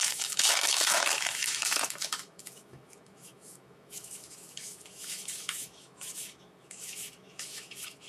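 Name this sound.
card pack wrapper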